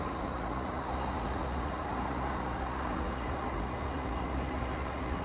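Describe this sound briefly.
Steady roar of dense interstate highway traffic, a continuous wash of tyre and engine noise with a heavy low rumble.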